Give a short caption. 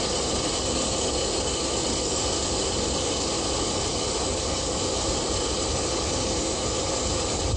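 Steady hiss of compressed air blowing powdered cement through a bulk cement tanker's discharge hose into the silo.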